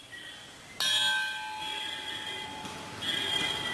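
A metal object, like a bell, struck once about a second in, ringing on with several steady tones that fade slowly.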